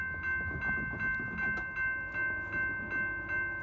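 A bell ringing in an even, quick rhythm, about two and a half strikes a second, over the low rumble of an approaching train.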